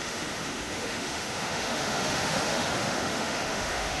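Waves breaking and washing in on the shore in a steady rush, with wind rumbling on the microphone.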